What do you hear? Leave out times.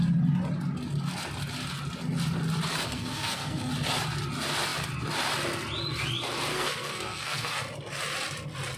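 Clear plastic bags rustling and crinkling as they are handled in shallow water.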